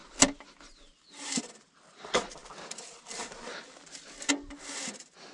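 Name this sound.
planting work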